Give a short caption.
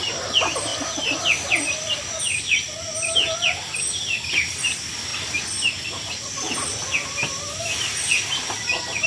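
A hen clucking now and then, low, while chicks peep in many short, high, falling cheeps.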